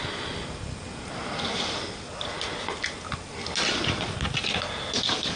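Soldering iron melting silver solder into a gold-plated banana plug: a faint sizzle, then a run of small crackles and ticks from about two and a half seconds in, thickest near the end.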